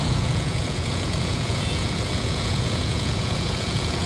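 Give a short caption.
Cotton candy machine running with a steady mechanical hum, its spinning head throwing out sugar floss as it is wound onto a stick.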